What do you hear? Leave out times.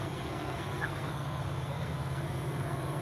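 A steady low engine rumble from a distant vehicle, growing slightly louder.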